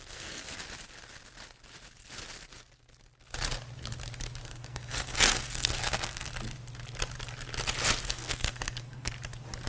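A plastic disposable piping bag crinkling in irregular rustles as it is handled and filled with melted chocolate.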